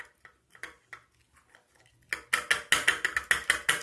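Wooden craft stick stirring a glue-and-glitter mixture in a small bowl, clicking and scraping against the bowl. The clicks are sparse at first, then come faster and louder from about halfway through, several a second.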